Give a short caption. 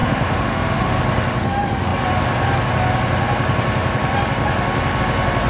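Asphalt paving machinery running steadily: a continuous engine drone with a steady tone and a wavering whine over it, as cars drive past close by.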